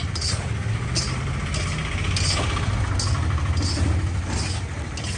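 Perforated steel skimmer scraping and stirring hot salt and fryums around a large metal kadai while they roast, in regular strokes about one and a half a second, over a steady low rumble.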